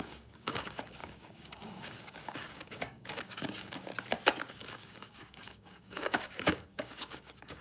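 Packaging being unwrapped by hand around a Hart 20V battery pack: irregular crinkling and rustling with sharp clicks and knocks, loudest about halfway through and again near the end.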